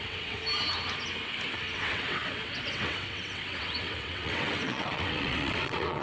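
Steady outdoor background noise with a low hum underneath, a few faint short high chirps, and a sharp click about five and a half seconds in.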